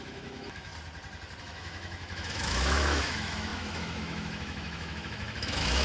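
Yamaha Grand Filano scooter's single-cylinder 125 cc engine idling and revved twice, each rev climbing over a second or so to a peak about three seconds in and again about six seconds in, then dropping back to idle. The engine has been freshly refitted with new gaskets to cure an oil seep.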